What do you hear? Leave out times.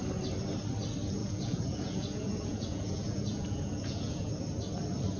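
Outdoor wildlife ambience.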